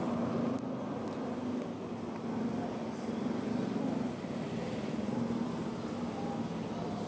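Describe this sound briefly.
Steady road traffic noise, vehicles running with a low engine hum that swells and fades a few times.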